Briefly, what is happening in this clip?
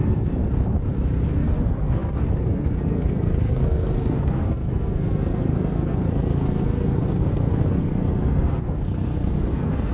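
Go-kart engine running hard, heard from the driver's seat.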